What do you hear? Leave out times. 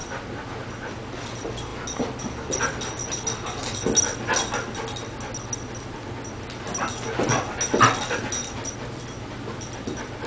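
A golden retriever's soft play noises, breathy huffs and whines, as it bounces around a cat.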